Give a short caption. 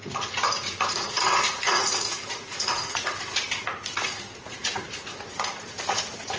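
Kittens pawing and scrabbling at a puzzle box with round holes: an uneven, continuous clatter of knocks, clicks and scratches as they reach into the holes and jostle the box on the tile floor.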